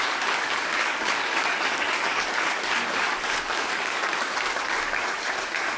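Applause: many hands clapping in a dense, steady patter that holds at an even level throughout.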